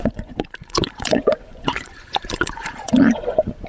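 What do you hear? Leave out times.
Sea water sloshing and gurgling around an action camera held at and under the surface beside a boat, with many scattered splashes and knocks.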